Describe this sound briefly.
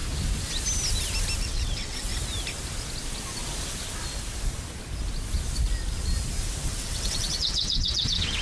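Birds chirping.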